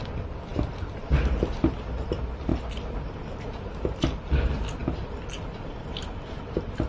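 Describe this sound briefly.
A person eating rice and fish curry with her hand: close chewing and mouth sounds, with many small clicks as fingers work the rice on the plate.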